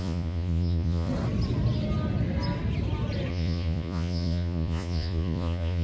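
Steady low background rumble with faint, short bird chirps scattered through it.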